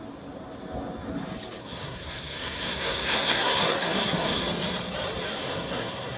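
Team Associated RC8Be electric 1/8-scale buggy with a Tekin brushless system on 4S running across grass. Its motor whine and tyre noise swell as it passes close, loudest about three seconds in, then ease off as it moves away.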